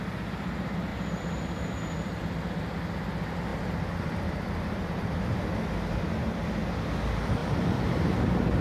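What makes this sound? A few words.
traffic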